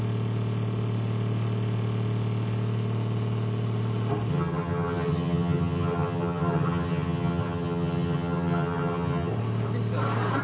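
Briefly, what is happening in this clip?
A loud, steady low hum with a few higher overtones, unchanging throughout.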